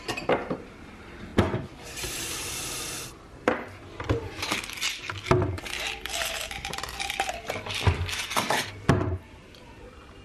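Kitchen cabinet door opening with a couple of knocks, a brief rush of running water about one and a half seconds in, then a plastic pill bottle being handled and opened, with a long run of small clicks and rattles.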